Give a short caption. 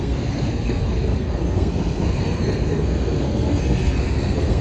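Norfolk Southern freight train of covered hoppers and tank cars rolling past close by: steel wheels rumbling on the rails with a steady clickety-clack over the rail joints.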